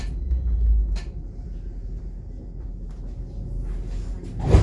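Stockholm metro car standing at a platform with a low rumble and a few clicks, then the doors sliding shut with a loud thud near the end, just before the train pulls away.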